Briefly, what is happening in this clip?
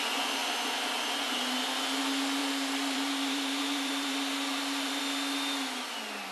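AOCKE AX16RE magnetic drill press motor running free with no bit cutting.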